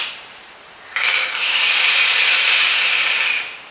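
Hissing draws through a HellVape Dead Rabbit dripping atomizer as its coil is fired. One draw ends just after the start. A second steady hiss starts suddenly about a second in and lasts about two and a half seconds.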